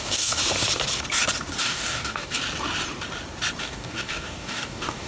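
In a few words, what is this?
paper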